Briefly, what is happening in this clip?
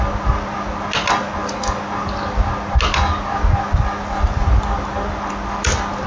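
Computer keyboard keystrokes and mouse clicks.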